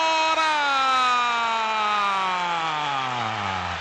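Radio football commentator's long, drawn-out shout, held on one note and then sliding steadily down in pitch over about three seconds, marking a missed penalty.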